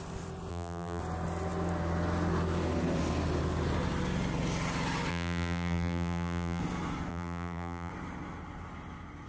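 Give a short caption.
A motor vehicle passing by.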